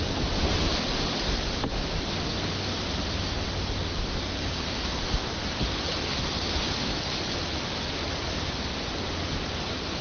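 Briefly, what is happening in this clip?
Whitewater rapids rushing loudly and steadily around a kayak, heard from within the current, with water splashing and wind buffeting the microphone.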